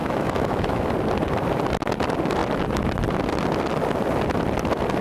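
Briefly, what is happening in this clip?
Can-Am Outlander ATV engine running steadily under way, mixed with wind buffeting the microphone.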